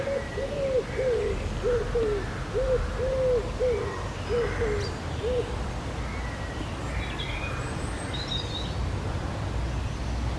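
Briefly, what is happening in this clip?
Wild birds calling.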